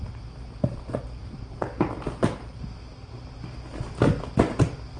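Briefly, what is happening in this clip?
Golden retriever chewing and ripping a cardboard box with its teeth: irregular crackles and tearing of cardboard.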